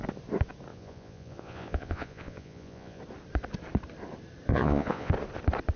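Irregular knocks and taps from objects being handled, with two short rustling scrapes, one at the start and one about four and a half seconds in.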